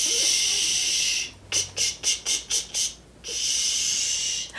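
A woman imitating a lawn sprinkler with her mouth: a long steady "shhh" hiss, then a quick "tch-tch-tch" at about four a second, then another long hiss.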